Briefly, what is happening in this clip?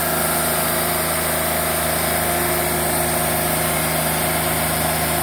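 The 35-horsepower diesel engine of a Wood-Mizer LT40 portable sawmill running at a constant speed, an even hum that neither rises nor falls.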